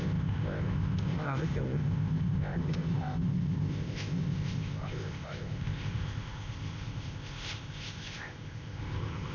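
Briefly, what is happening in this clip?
A steady low engine rumble, growing somewhat louder in stretches, under indistinct voices talking in the background.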